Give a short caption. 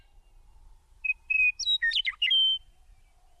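Songbird singing loud, clear whistled phrases: a quick run of rapid notes.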